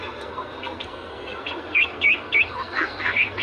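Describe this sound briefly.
Birds calling in repeated bursts of quick calls, among them mallard ducks quacking.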